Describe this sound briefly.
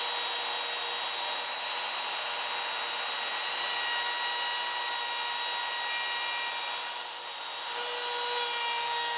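Palm router with a 3/16-inch ball-bearing roundover bit running at full speed with a steady high whine, rounding over the top edge of a black walnut board.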